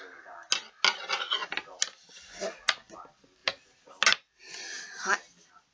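Metal wire coat hanger being twisted and bent by hand, giving a series of irregular sharp metallic clicks as the wire knocks and scrapes against itself.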